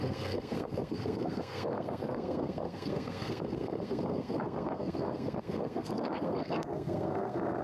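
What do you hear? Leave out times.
Wind buffeting the microphone over the steady low hum of a boat's engine.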